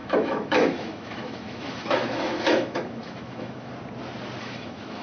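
Irregular knocks and clatters from fitting a car headliner and its bows up against the roof; the two loudest knocks come about half a second in and about two and a half seconds in, and the last few seconds are quieter.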